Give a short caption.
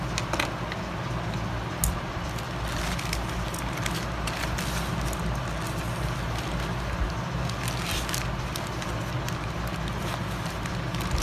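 Plastic courier mailer bag crinkling and rustling as it is handled and smoothed flat by hand, with scattered small crackles and clicks.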